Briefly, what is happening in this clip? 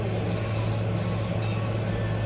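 A steady low hum, even in level throughout.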